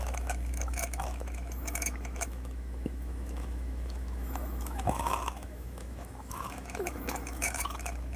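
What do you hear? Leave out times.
Close-up chewing and crunching of candy-coated xylitol gum pellets, with scattered sharp clicks and clinks as the pellets knock against a glass tumbler. A steady low hum runs underneath.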